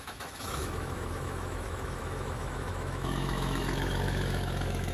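Pickup truck engine running at low speed as the truck drives slowly off, a steady low rumble that grows louder about half a second in and again from about three seconds in as the truck comes close alongside.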